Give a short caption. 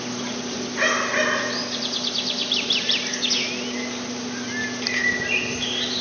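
Birds singing.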